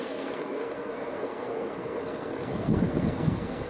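Bicycle rolling along a smooth asphalt road: a steady hum and rushing noise of tyres and riding, with a brief louder low burst about three seconds in.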